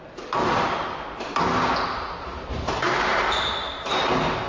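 Squash ball being struck with a racket and hitting the court walls during a rally: four sharp knocks, one every second or so, each echoing in the court.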